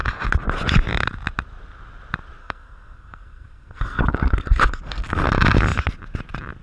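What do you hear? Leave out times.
Scraping and rustling noise in three bursts, full of sharp clicks.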